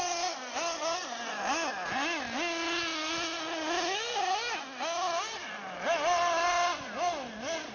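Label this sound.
RC car engine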